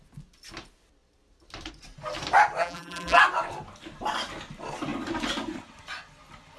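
Small dog barking in a series of rough barks, starting about two seconds in and loudest over the first few.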